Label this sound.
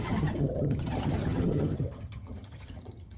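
pigeon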